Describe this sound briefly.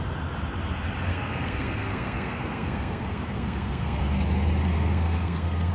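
Road traffic: motor vehicles passing.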